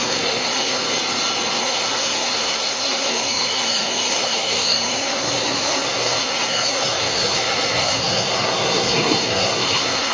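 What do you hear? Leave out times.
Steady machinery noise: an even drone with several high, constant whining tones that do not change.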